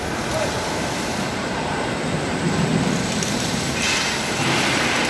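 Steady, loud din of a large locomotive assembly shop: a continuous mix of machinery and hall noise with no single distinct event.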